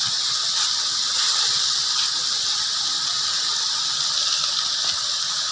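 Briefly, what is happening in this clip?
Shredded banana heart sizzling in a large aluminium wok over a wood fire: a steady hiss.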